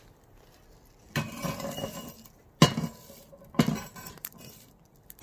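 Metal clinks and knocks from a homemade perforated chestnut roasting pan, with chestnuts rattling against the metal. There are four sharp knocks about a second apart, the first followed by a short rattle.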